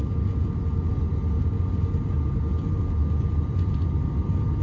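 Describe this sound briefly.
Cabin noise inside an Airbus A319 on final approach: a steady low rumble of engines and rushing air, with a few steady whining tones from the engines on top.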